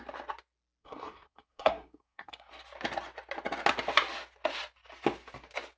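Boxed SSD being handled and opened by hand: an irregular run of rustles, scrapes and small clicks from the packaging.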